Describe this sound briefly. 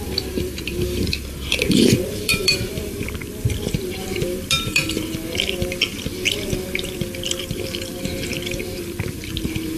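Eating seblak with a metal spoon from a bowl: the spoon clinks and scrapes against the bowl, with slurps and chewing of the broth, softened crackers and greens.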